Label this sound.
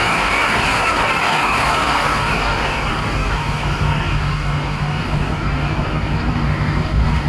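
car engine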